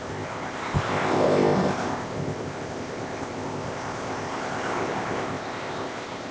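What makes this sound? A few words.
waves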